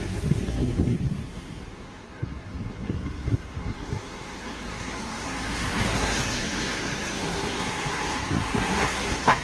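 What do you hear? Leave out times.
Cars driving past on a wet road, their tyres hissing on the wet asphalt. Each pass swells and fades.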